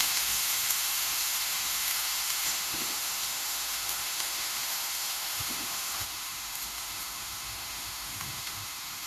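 Sliced onions sizzling in hot oil, a steady frying hiss that grows gradually fainter, with a few light scrapes of a wooden spatula stirring them near the start. This is the first stage of frying the onions toward golden brown.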